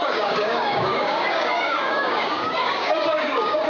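A crowd of many children and adults chattering, with many voices overlapping and no single voice standing out.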